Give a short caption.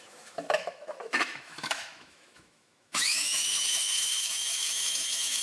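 Cuisinart mini food processor grinding rosemary leaves and peppercorns. A few knocks and clicks come first.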